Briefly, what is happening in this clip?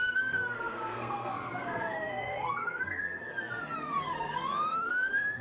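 Several fire truck sirens wailing together, each pitch sweeping slowly up and down and overlapping the others, over a low rumble.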